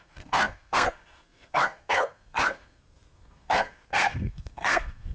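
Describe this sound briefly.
Irish Staffordshire bull terrier barking in play.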